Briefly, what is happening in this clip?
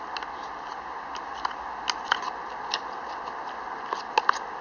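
A spoon scraping and knocking against a steel camping mug as oat porridge mix is stirred.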